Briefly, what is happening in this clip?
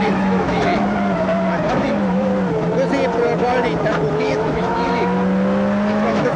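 Ford Focus WRC rally car's turbocharged 2.0-litre four-cylinder engine heard from inside the cabin at racing speed, its revs climbing through each gear and dropping back at every shift, again and again, over steady tyre and road noise.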